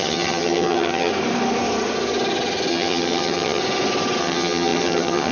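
Motorcycle engine held at a steady pitch during a stunt run, its note wavering only slightly.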